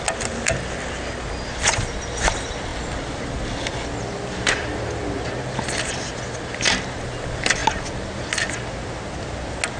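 Baitcasting rod and reel being handled during a slow jig retrieve: scattered sharp clicks and taps, irregular and about one a second, over a low steady background rumble.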